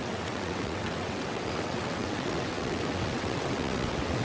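Steady, even background hiss with no distinct sound standing out.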